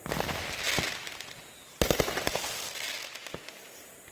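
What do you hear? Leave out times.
Aerial fireworks bursting overhead.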